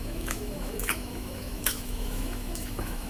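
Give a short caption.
A person eating fried puri by hand at close range: chewing, with the soft crackle of the bread being torn and scooped from a steel plate. Scattered short clicks and smacks come at irregular intervals.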